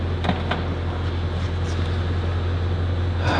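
A 7.3-litre V8 diesel truck idling in the background: a steady low hum. A few light clicks come about half a second in.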